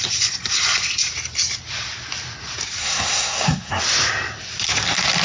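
Pokémon trading cards being handled and set down on a playmat: faint card slides and light taps. About five seconds in, a louder crinkling starts, the foil wrapper of the next booster pack being handled.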